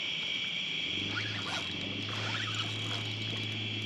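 Steady high-pitched chorus of night insects, with a low steady hum coming in about a second in.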